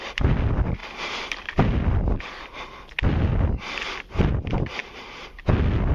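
A person breathing hard from exertion, each breath blowing on the worn camera's microphone as a rough, rumbling burst, about one a second.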